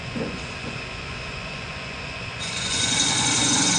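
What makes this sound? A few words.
wood lathe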